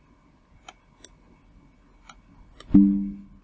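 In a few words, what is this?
computer mouse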